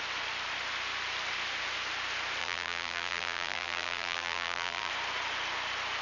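Large crowd giving a standing ovation: dense, steady applause.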